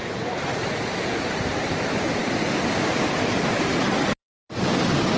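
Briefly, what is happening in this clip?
Muddy flash-flood water rushing fast down a walled street channel: a loud, steady rush of churning water.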